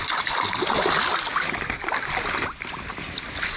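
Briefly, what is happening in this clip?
Hooked trout thrashing at the surface and a landing net dipped into shallow water: irregular splashing, sloshing and dripping.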